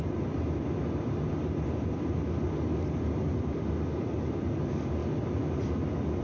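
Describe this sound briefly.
Steady cabin noise inside a Bombardier CRJ900 airliner in flight: a low-pitched rush of airflow and the rear-mounted GE CF34 turbofan engines.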